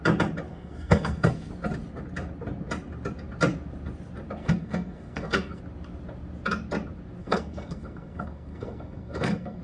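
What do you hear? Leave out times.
Scattered clicks, knocks and scrapes of a screwdriver and plastic parts as the control housing in a refrigerator's fresh-food compartment is unscrewed and taken out.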